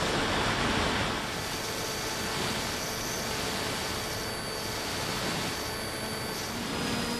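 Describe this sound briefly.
Radio-controlled model airplane's motor heard on board, a steady whine of several tones over rushing wind on the microphone.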